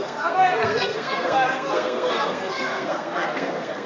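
Spectators talking and calling out at once: many overlapping voices with no single clear speaker.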